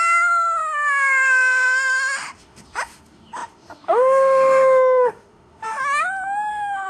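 Husky puppy howling: three long, high howls with short pauses between, the first lasting about two and a half seconds and the last rising and then falling away.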